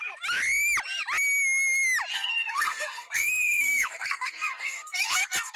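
Children shrieking with excitement: three long, high-pitched screams in the first four seconds, then quicker overlapping squeals and shouts.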